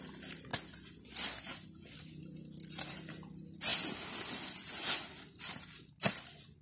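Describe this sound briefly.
Dry grass and leaves rustling and crackling in uneven spells, with scattered snaps and scrapes, as hands handle and break apart a bunch of green saba bananas on the ground.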